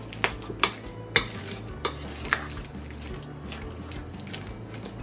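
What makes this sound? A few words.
spoon on plate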